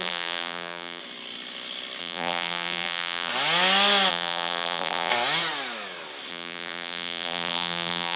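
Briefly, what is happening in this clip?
Two-stroke chainsaw revving in repeated throttle bursts, dropping back to idle between them.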